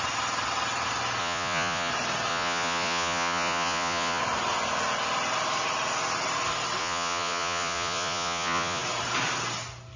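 Steady, loud machine noise with a hiss, over a low steady hum; two short knocks near the end, then the noise cuts off just before the end, leaving only the hum.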